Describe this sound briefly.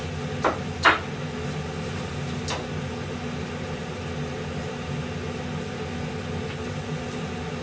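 A steady low kitchen hum.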